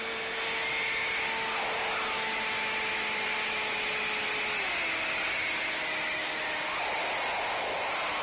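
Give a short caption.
Electric motor and propeller of an RC plane whining, picked up by a camera mounted on its nose, with wind rush over the airframe.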